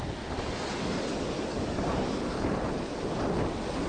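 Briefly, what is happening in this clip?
Wind buffeting the microphone over breaking surf, a loud, continuous rumbling rush that starts abruptly at a cut.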